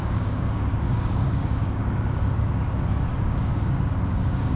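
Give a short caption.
Ship's engine on the canal: a low, steady drone that grows gradually louder as the vessel approaches.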